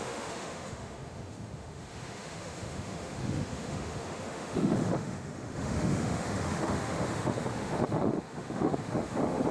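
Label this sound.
ocean waves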